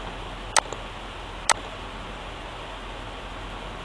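Two sharp computer mouse clicks, about a second apart, over faint steady hiss.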